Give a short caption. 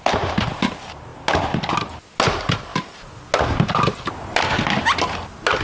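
Splitting maul striking firewood on a chopping block: a quick series of sharp blows, most with the crack of the wood splitting.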